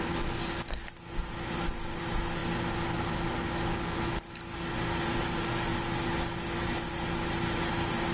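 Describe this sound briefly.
Loud steady hiss and hum from the recording computer, with one steady low tone under it; the uploader calls it feedback.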